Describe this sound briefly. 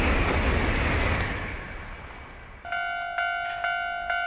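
Trains passing Japanese level crossings.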